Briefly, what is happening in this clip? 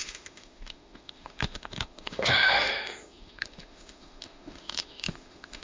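Close handling noises while a hook is worked out of a spotted bass's mouth with pliers.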